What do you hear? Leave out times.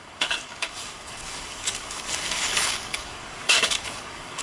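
Dry sticks and twigs being handled and laid on a metal fire stand.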